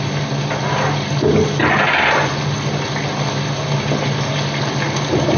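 A kitchen tap runs briefly about one and a half seconds in, over a faint steady hiss and a low hum.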